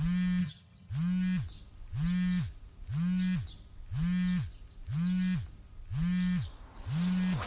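Smartphone vibrating against a bed in a regular series of buzzes, about one a second, each lasting about half a second. Near the end, bedding rustles as the phone is picked up.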